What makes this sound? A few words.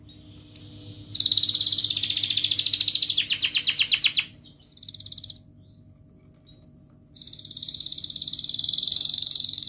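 canary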